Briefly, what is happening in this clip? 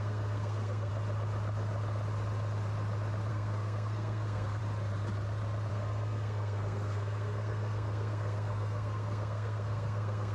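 Small crawler dozer's diesel engine running steadily, heard close up from the operator's seat as the dozer pushes snow with its blade: a loud, even low hum that holds without change.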